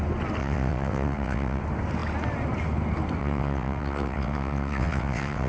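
The cargo ship Taporo VII's engine running with a steady low drone as the ship comes alongside the wharf to dock, under a rushing of wind on the microphone and water along the hull.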